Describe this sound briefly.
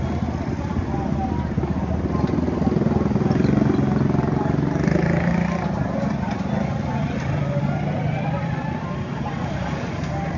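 Busy street ambience: motor traffic running steadily with background voices of people talking.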